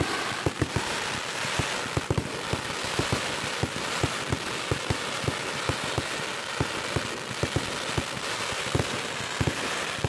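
Professional fireworks going off at close range from the launch site: an unbroken, irregular run of sharp bangs and pops, several a second, over a dense crackling hiss.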